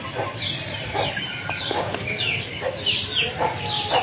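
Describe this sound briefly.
Birds chirping and calling, many short chirps falling in pitch, over a low steady background.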